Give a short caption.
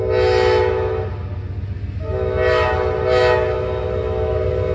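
Multi-note locomotive air horn sounding a series of long and short blasts over the low rumble of a passing train.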